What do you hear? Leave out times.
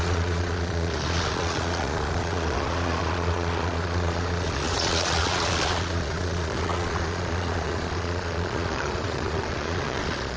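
Small waves lapping onto a sandy shoreline.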